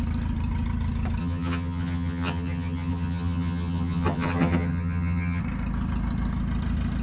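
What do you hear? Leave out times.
Diesel being pumped from a fuel-station nozzle into a car's tank: a steady rush of flow over the pump's low hum.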